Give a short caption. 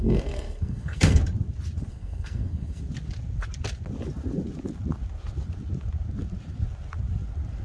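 Wind rumbling on the microphone outdoors.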